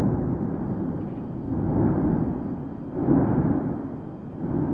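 Erupting La Palma volcano vent throwing up a lava fountain: a continuous deep rumble that swells and eases every second or two.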